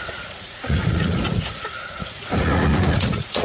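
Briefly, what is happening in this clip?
Steady high-pitched insect buzz from the surrounding forest, with a few sharp clicks and two short stretches of low rustling noise.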